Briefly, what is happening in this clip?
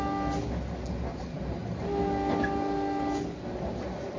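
NJ Transit Arrow III electric multiple-unit train running, a steady low rumble from inside the car.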